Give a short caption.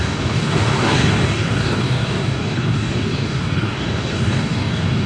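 Motorbikes and scooters idling in stopped street traffic: a steady low engine rumble.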